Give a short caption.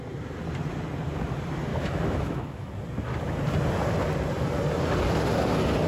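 Toyota 4Runner TRD Off-Road's 4.0-litre V6 running at low speed as the SUV crawls over a rocky dirt trail, tyres crunching over rock and gravel.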